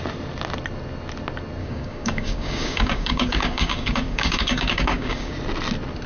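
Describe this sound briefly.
Typing on a computer keyboard: a few scattered keystrokes.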